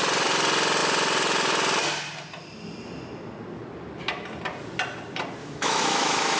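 Impact wrench with a 15 mm deep-well socket hammering catalytic converter flange nuts tight. A rapid hammering burst stops about one and a half seconds in, a few light clicks come as the socket is moved to the other stud, and a second burst starts about five and a half seconds in.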